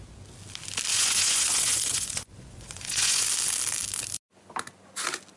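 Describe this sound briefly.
Purple foam-textured slime stretched apart by hand, making three long crackling, tearing swells.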